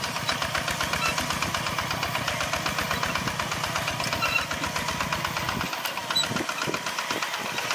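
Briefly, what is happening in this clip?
An old tractor's engine running steadily while plowing, a continuous fast pulsing with no change in speed.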